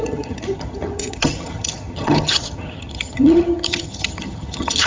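Crinkly plastic wrapping being peeled and torn off a toy surprise ball by hand, with a few sharp crackles and snaps.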